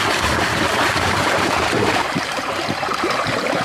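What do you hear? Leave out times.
Continental Bulldogs splashing and wading through a shallow creek over the sound of the moving water.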